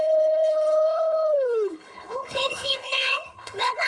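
A child's voice, heard through microphones, holding one long high note that slides down and breaks off about two seconds in, followed by short broken sung phrases.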